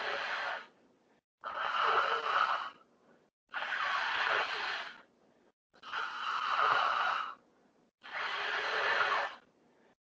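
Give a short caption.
A man breathing deeply and forcefully through a wide-open mouth in a postural breathing exercise.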